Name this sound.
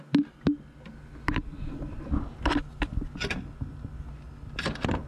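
water pump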